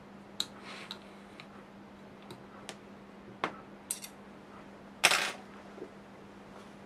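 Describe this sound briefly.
Small clicks, taps and scrapes from hands handling and closing up a DQ542MA stepper driver's metal case on a bench. The clicks come scattered.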